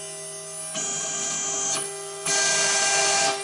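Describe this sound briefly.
Jcut-3030 CNC router's spindle running with a steady whine.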